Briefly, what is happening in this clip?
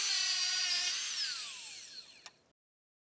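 Kobalt sliding-table wet tile saw running with a steady high whine while stone veneer pieces are fed on its tray.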